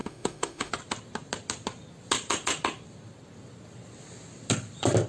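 Red plastic sieve of ground almonds being tapped and shaken to sift the fine powder onto the flour, holding back the coarser bits: a run of sharp light taps about five a second, a few louder ones around the middle, then a short flurry of taps near the end.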